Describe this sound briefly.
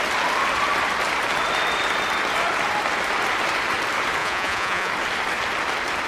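Concert audience applauding, starting suddenly and holding steady.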